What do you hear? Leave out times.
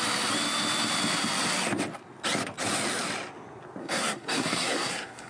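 DeWalt cordless drill with a twist bit boring through a car's sheet-metal hood, the motor running with a wavering whine as the bit cuts the metal.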